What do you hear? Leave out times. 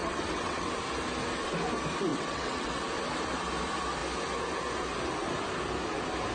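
Handheld hair dryer blowing steadily: an even rush of air with a steady whine in it.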